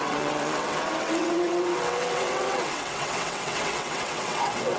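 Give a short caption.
Porsche 911 GTS (991.1) naturally aspirated 3.8-litre flat-six heard from inside the cabin, accelerating and shifting. The engine pitch climbs repeatedly and drops back, with a long climb late on, over road and wind noise.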